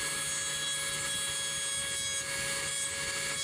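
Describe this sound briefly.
Handheld rotary tool with a small sanding drum running at speed and sanding a balsa wood part: a steady high motor whine over a grinding hiss.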